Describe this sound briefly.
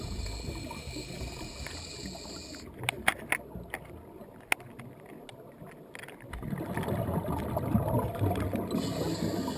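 Underwater recording through a camera housing: a steady wash of water noise with a few bursts of bubbling.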